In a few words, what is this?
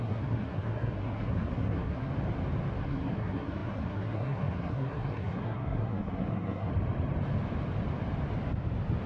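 diesel locomotive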